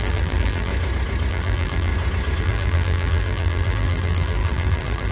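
Maruti Suzuki Swift turbo-diesel engine idling steadily, heard close to its exhaust tailpipe.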